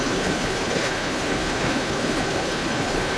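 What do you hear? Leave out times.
CNC vertical turning lathe machining a cast-iron brake drum: a steady hiss of spinning work and coolant spray with several steady whining tones from the spindle drive, at an even level throughout.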